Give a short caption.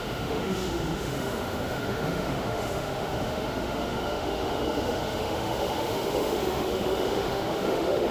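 Tobu 50050 series electric commuter train pulling out of an underground station platform and picking up speed.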